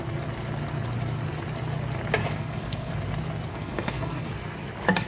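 Sauce simmering and bubbling softly in a pan around braised grouper fish head pieces, with a low steady hum underneath. Two light clicks come about two and a half seconds in and again near the end, as spring onion is added.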